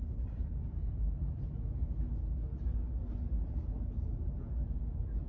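Steady low rumble inside the cabin of the Interislander ferry Kaitaki as it runs through a heavy swell: the ship's engines and the sea working against the hull.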